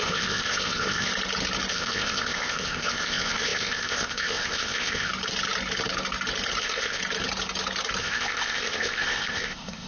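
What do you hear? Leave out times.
Wire balloon whisk beating egg whites by hand in a stainless steel bowl: a fast, steady rattle of the wires against the metal, broken by a few brief pauses, as the whites are whipped into meringue.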